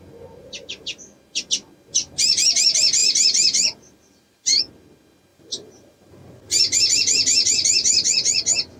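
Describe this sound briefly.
A female olive-backed sunbird (sogok ontong) calling in breeding condition, the call that draws males.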